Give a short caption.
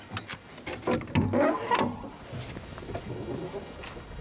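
Engine cover and side access panel of a Bobcat E55 mini excavator being opened by hand, the engine off.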